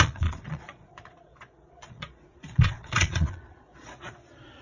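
Caravan cupboard doors with round metal knob catches being opened and shut by hand: a string of separate clicks and knocks, the loudest cluster about three seconds in.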